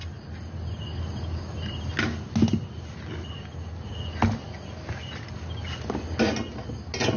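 Sewing-machine control board being handled on a workbench: a handful of sharp knocks and clicks as it is turned over and set down, over a steady low hum and a faint high chirp that repeats throughout.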